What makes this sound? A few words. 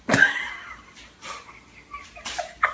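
dog footsteps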